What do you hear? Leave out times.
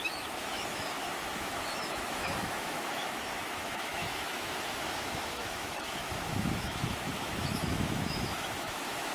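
Steady rush of breaking ocean surf.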